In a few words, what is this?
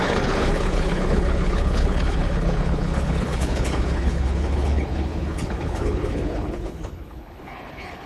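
vehicle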